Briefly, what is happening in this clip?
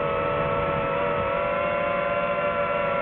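DJI FPV drone's motors and propellers whining steadily in a hover. It is flying on two propellers, with a third hanging from a broken leg.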